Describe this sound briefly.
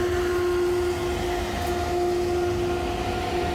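A consist of class 18E electric locomotives passing on the adjacent track, one unit after another: a loud steady hum of two held tones over a low rumble.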